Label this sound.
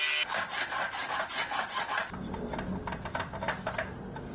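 angle grinder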